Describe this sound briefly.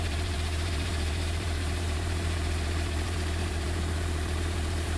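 Water spraying from a rotating irrigation boom, an even hiss, over a loud steady low drone with a few steady hum tones, mixed with wind noise.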